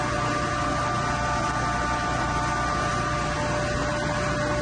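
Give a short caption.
Steady machinery hum in a chiller plant mechanical room, with a few steady whining tones riding over it.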